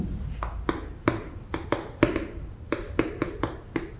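Chalk clicking and tapping on a chalkboard while characters are written: a quick, irregular run of short sharp clicks, several a second.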